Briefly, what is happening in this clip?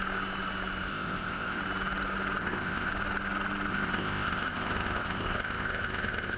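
Helicycle single-seat turbine kit helicopter running, heard from its cockpit: its Solar T62 turboshaft gives a steady high whine over the low drone of the rotor.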